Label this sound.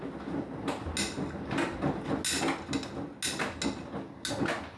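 washing machine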